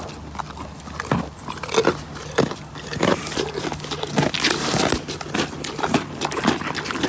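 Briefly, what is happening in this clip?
Ponies biting and chewing carrots taken from a hand, with irregular sharp crunches throughout.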